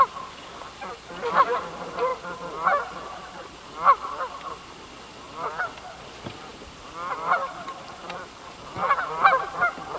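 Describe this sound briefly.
A flock of Canada geese honking: many short calls in irregular runs, often several overlapping, with brief lulls between.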